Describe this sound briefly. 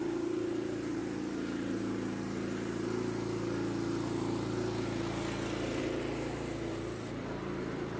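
Engine of a pressure washer running steadily at a constant pitch while the sidewalk is power-washed, slowly getting fainter.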